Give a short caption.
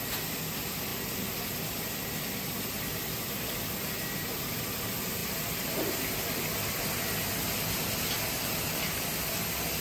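Steady, even rushing kitchen noise, with a few faint knocks in it.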